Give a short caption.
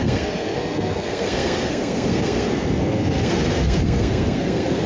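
Small waves washing up a sandy shore, with gusts of wind buffeting the microphone.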